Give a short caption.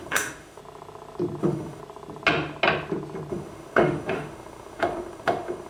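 A dozen or so sharp knocks and clicks of a wooden cue shaft and its plastic joint protector being handled against an electric drill's chuck and a wooden jig, over a steady low hum.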